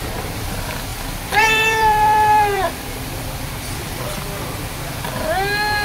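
Abyssinian cat meowing twice: a long, level meow about one and a half seconds in, then a shorter meow that rises and falls in pitch near the end.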